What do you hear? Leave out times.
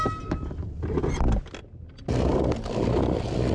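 Bow-mounted electric trolling motor running, its propeller churning the water in very shallow water.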